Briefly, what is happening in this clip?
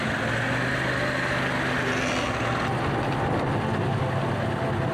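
Motorcycle engine running as the bike pulls away and rides along the road, with road and traffic noise.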